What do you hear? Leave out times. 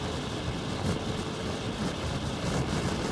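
Honda CX500's water-cooled V-twin engine running under way, with wind noise on the microphone.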